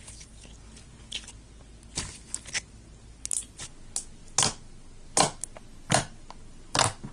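Fingers pressing and poking into glossy glitter slime, giving small sticky crackles and then four loud pops a little under a second apart in the second half as air is squeezed out.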